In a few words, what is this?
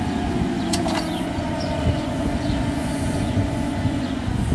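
forklift engine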